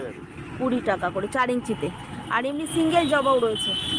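People talking, over a steady background of road traffic.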